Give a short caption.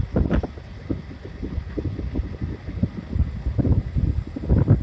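Wind buffeting the microphone in irregular low gusts while riding along a road.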